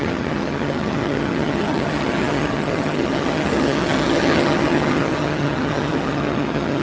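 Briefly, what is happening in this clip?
Steady road noise of a car driving in slow city traffic, heard from inside the cabin.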